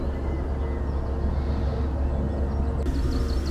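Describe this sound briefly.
Small songbirds chirping and warbling over a steady low rumble.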